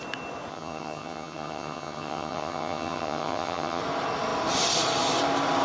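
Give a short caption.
Electric-hauled double-deck regional push-pull train approaching and rolling into the station, its running noise growing steadily louder as it nears.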